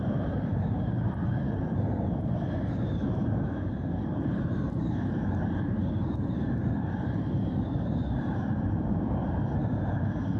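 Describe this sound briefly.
Steady, loud roar of foundry machinery running.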